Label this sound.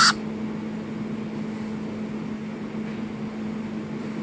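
lorikeet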